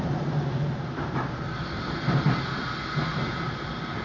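Berlin S-Bahn electric train running along an elevated line, heard from inside the carriage: a steady rumble of wheels on rail, with a low hum that fades early on. Two brief knocks come about a second and two and a half seconds in.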